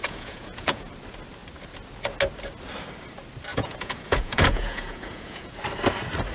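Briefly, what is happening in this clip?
Handling noises from a car radio head unit and its wiring connectors: scattered clicks, taps and light metallic rattles.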